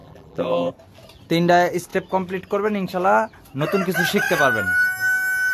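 A rooster crowing in the second half, its call bending in pitch and then ending in a long, steady held note.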